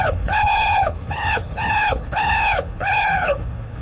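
A puppy howling: six short, high-pitched whining howls in a row, each holding a steady note and then dropping in pitch at the end.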